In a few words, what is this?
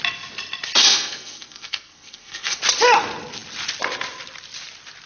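karate strikes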